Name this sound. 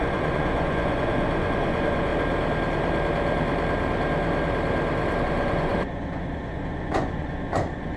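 diesel truck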